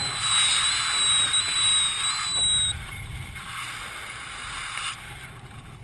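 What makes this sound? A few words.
wind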